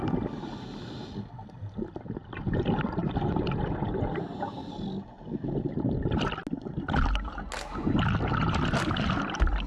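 Scuba diver breathing underwater through a regulator: a short hissing inhale followed by a long rush of exhaled bubbles, twice.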